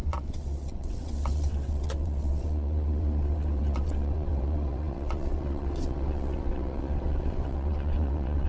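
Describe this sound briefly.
Steady low rumble of a car's engine and tyres heard from inside the cabin while driving, growing a little louder as the car picks up speed.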